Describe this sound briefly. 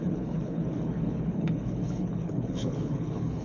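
Car cabin noise while driving: a steady engine and road rumble, with a few faint ticks and rattles.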